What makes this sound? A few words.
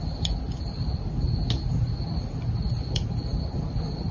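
insect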